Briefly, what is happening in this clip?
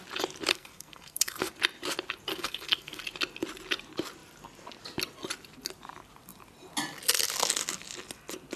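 Close-miked chewing of a bite of tortilla wrap filled with fresh vegetables: crisp vegetables crunching between the teeth in quick, irregular crackles, with wet mouth sounds.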